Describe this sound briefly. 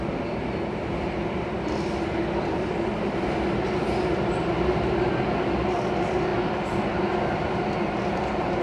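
Cabin running noise of an Alstom Metropolis C830C metro train travelling through a tunnel.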